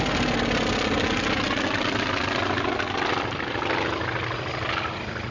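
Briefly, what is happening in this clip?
Polikarpov I-16 fighter flying past, its radial engine and propeller droning loudly.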